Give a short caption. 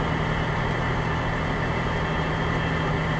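Fire engine's diesel engine running steadily at idle, a constant low hum heard from inside the cab.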